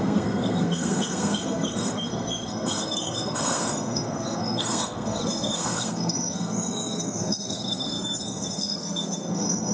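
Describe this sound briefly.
Passenger train rolling along the track.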